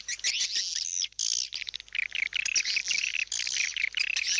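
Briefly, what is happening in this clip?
Swiftlet lure-call recording: a dense, continuous twittering of rapid high chirps, the call sound played to draw swiftlets into nest houses.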